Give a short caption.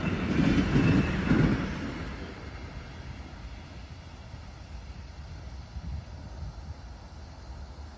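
Brightline passenger train passing through a turnout on the diverging route, its wheels clicking rhythmically over the rail joints and switch.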